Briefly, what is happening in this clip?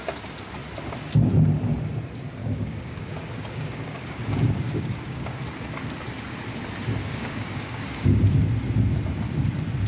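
Heavy rain pouring steadily, with thunder rumbling several times.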